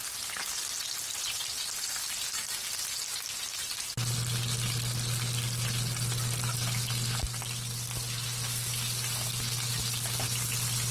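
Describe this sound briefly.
Beef rib finger meat frying in butter in a stainless steel pan: steady sizzling with crackling spatter and occasional sharp ticks.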